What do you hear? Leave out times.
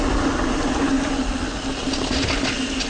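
Mountain bike rolling down a dirt singletrack: knobby tyres on packed dirt and fallen leaves, the bike rattling over bumps, with a steady buzzing hum.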